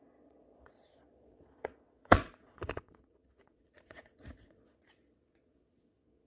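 A clear plastic pen-light case snapped open by hand: a few sharp plastic clicks, the loudest about two seconds in, followed by lighter knocks and rattles as the pen light is lifted out.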